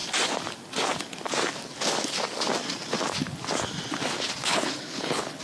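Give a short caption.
Footsteps in snow.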